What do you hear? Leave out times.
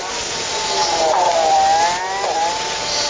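Jigsaw cutting notches in plywood.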